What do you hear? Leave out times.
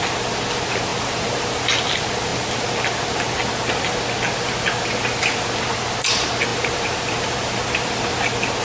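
Close, quiet mouth sounds of someone chewing a taco: scattered soft clicks and smacks.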